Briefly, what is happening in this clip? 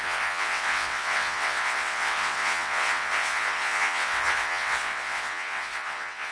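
Theatre audience applauding.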